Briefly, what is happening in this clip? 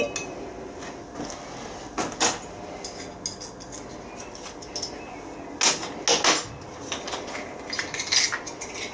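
Scattered metallic clicks and clinks of hand tools, a tap and tap wrench, being handled and knocked against a cast-iron flywheel while a thread is tapped by hand.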